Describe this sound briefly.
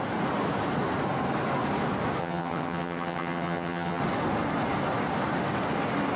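Steady rush of water and boat engines running.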